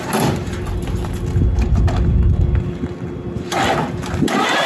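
Knocks and clattering from a vending machine being handled on an electric stair-climbing hand truck, over a low rumble. About four seconds in, a steady electric motor whine starts: the hand truck's lift motor running.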